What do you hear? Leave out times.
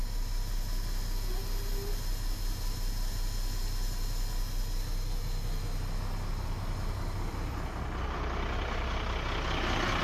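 1997 Ford LN8000 truck's diesel engine idling with a steady low rumble.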